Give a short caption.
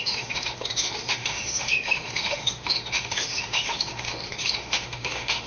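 Nunchaku spun in a continuous forward figure-eight, giving a rapid run of light clicks and rattles as it whips around the hand, over a steady low electrical hum.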